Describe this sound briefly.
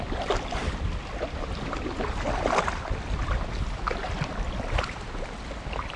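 Paddles dipping and splashing in river water as an inflatable canoe is paddled along, in irregular strokes, over a low rumble of wind on the microphone.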